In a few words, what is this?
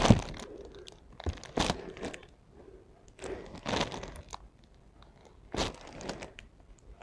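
plastic film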